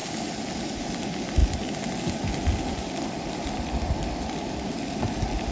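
Scallops and green onions sizzling in an oiled skillet on a propane camp stove: a steady frying hiss with a few faint ticks.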